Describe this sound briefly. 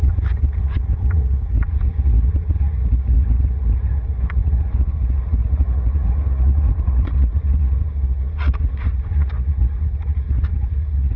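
Conveyor-belt boat lift carrying a kayak uphill, a loud low rumble with scattered clicks and knocks.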